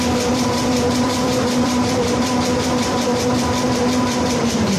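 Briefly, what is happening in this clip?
JL-L2200 kitchen wipe roll production machine running.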